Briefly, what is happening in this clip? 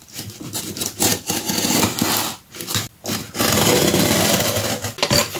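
Cardboard shipping box being opened by hand: tearing, cardboard flaps scraping and rustling.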